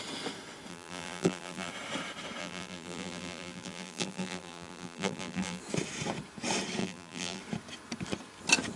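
Small model vehicle moving through a model town, rattling with irregular clicks and scrapes, with a sharp click about one and a half seconds in and another near the end.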